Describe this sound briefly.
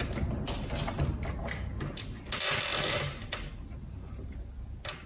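Braided sleeved PC power cables rustling and scraping as they are worked through a tight gap behind a computer case's motherboard tray, with scattered clicks and taps against the metal panel.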